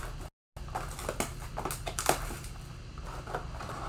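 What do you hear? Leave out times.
Trading-card packs being handled by hand: foil wrappers crinkling and rustling, with scattered light taps and clicks.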